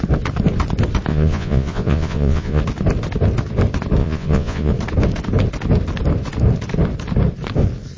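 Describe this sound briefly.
A campfire being fanned hard.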